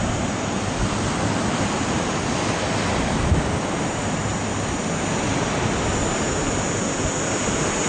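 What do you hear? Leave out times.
Sea surf washing steadily against a rocky shore, with wind buffeting the microphone.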